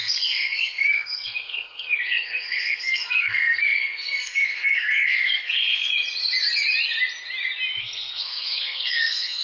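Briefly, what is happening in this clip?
A dense chorus of many small birds chirping and twittering, with many short calls overlapping and no pause.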